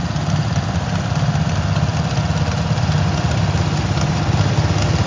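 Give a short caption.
Several Massey Ferguson garden tractors' small engines idling together at the same time, a steady running drone.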